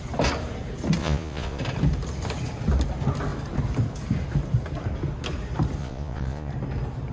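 Footsteps on a wooden stage floor, with scattered irregular knocks and rustles from a seated band settling before playing, over a low steady room hum.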